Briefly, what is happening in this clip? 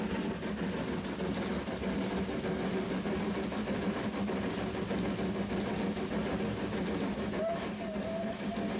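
Krauss steam tramway locomotive FP 4 "Rimini" running with a steady clatter of fast regular beats, heard close up from its cab.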